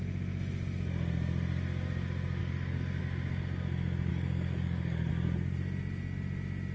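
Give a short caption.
Iseki TL2500 tractor's diesel engine running at high revs.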